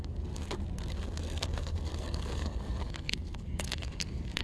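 Wind noise on the microphone as a steady low rumble, with sharp clicks and rattles of a clear plastic lure box being opened and handled, busiest over the last two seconds.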